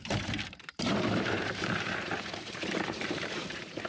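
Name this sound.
ice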